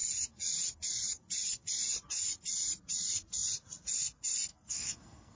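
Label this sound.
spray can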